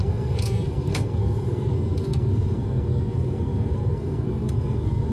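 Steady low rumble of a laboratory fume hood's exhaust airflow, with a few light clicks scattered through it.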